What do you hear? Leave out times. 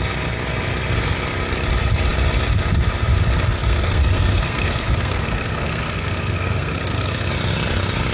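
Small two-stroke engine of a backpack power sprayer running steadily at a constant speed, with a few low rumbling bumps.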